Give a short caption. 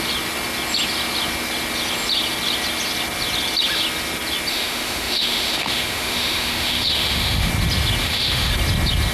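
Outdoor ambience of short, high chirps repeating irregularly all through, from small creatures such as birds or insects, over a faint steady hum.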